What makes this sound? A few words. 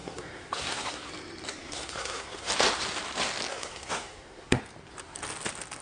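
packaging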